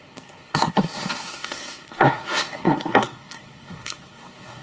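Cutlery clinking and scraping against a dish in a few sharp knocks, with the mouth sounds of eating between them.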